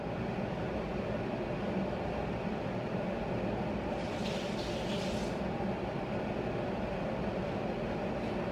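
Steady rushing noise at the stovetop, where two rosette molds sit in a pan of hot frying oil. A brief brighter hiss comes about four seconds in.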